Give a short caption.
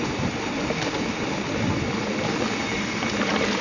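Mountain bike ride on a dry dirt singletrack: a steady rush of wind on the microphone mixed with tyre noise on the dirt, with a few short knocks along the way.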